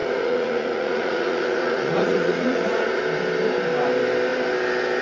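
Steady whine of a MAGOM HRC radio-controlled hydraulic excavator's pump running while the boom and bucket swing.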